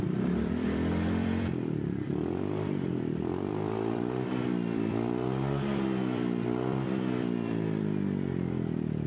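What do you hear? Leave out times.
Honda ADV 150's single-cylinder four-stroke engine running through a PCX160-style aftermarket racing exhaust.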